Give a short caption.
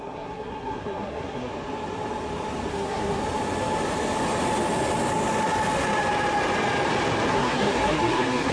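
A freight train hauled by an E.494 electric locomotive runs past with a long string of empty flat stake wagons: the steady rumble and clatter of wheels on rail, with clickety-clack from the wagons.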